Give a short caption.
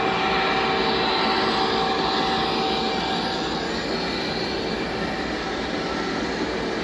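Model train running along the layout track: a steady rolling noise from the electric locomotive and its passenger coaches.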